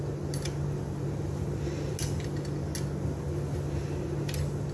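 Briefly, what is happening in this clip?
Metal wheel cutter rolling across soft dough on a plastic board, scoring slits.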